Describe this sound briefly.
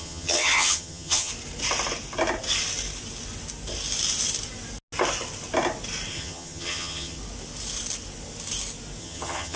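Spatula scraping and tapping on a non-stick tawa, in irregular short strokes, as a thin batter crepe (soru chakli) is loosened and turned, with a faint sizzle of the crepe cooking in butter.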